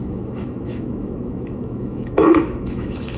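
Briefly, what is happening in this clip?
Handling sounds while hair mousse is worked in: a small click.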